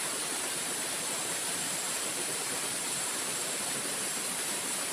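Steady, even rushing hiss of flowing river water, with a thin, steady high-pitched whine over it.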